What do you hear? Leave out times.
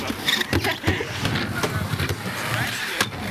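Aggressive inline skate wheels rolling on concrete, with repeated scrapes and clacks as the skater takes off and works a ledge trick.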